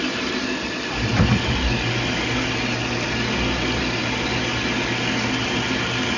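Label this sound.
water tap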